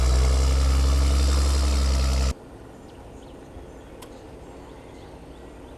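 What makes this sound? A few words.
truck engine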